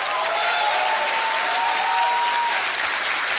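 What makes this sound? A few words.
audience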